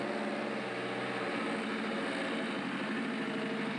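Engine of a vintage open-wheel race car, the 'FWD Special', idling steadily close by.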